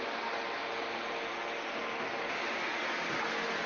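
Steady whirring hum of a refrigeration fan unit, with a faint tick about three and a half seconds in.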